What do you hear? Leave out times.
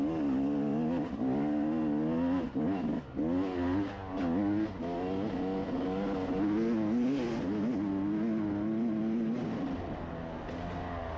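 Yamaha YZ250X two-stroke dirt-bike engine being ridden hard, its pitch climbing and falling constantly with the throttle, with a few brief drops as the throttle is chopped.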